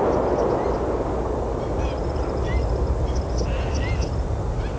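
Wetland ambience: a steady low rush with many short, high bird calls, each a quick rise and fall, scattered through it from a flock of birds.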